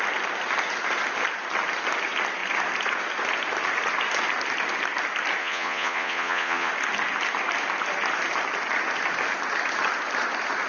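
Sustained audience applause, many people clapping their hands at once, steady and even.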